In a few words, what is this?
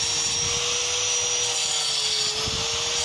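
angle grinder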